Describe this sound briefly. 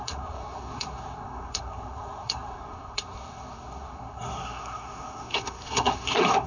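Hand-lever grease gun being pumped into a grease fitting on the snowblower's PTO driveline.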